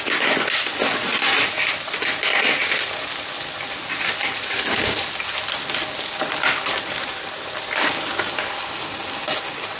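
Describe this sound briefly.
Rendang spice paste sizzling and crackling in oil in a wok, fried far enough that its oil has separated. Now and then a spatula knocks and scrapes against the wok as beef is added and pushed about.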